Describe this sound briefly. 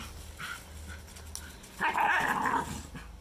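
A Shikoku dog's play growls and barks in rough bursts.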